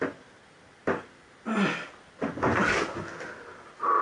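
A wooden door swollen with moisture and jammed in its frame, yanked hard by its handle: a few sharp knocks, then longer scraping as it sticks against the frame.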